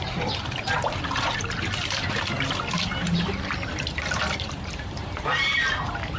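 Hands rinsing and squeezing shelled clam meat in a metal basin of water: irregular splashing and dripping as the meat is rubbed and lifted out in handfuls, with a louder splash near the end.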